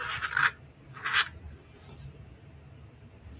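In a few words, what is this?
pen on paper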